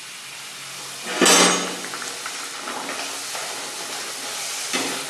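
Poori frying in hot oil in a kadhai: a sudden loud burst about one and a half seconds in as the dough goes into the oil, then steady sizzling. A softer knock of the slotted metal spoon against the pan comes near the end.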